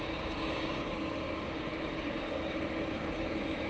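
Boeing 787's twin jet engines running at taxi power as the airliner rolls toward the runway: a steady drone with one held tone.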